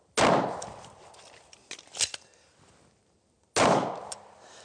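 Two shots from a Glock pistol about three and a half seconds apart, each followed by an echoing tail. Between them, about two seconds in, a few sharp clicks and a clack from a magazine change and the slide closing from slide lock.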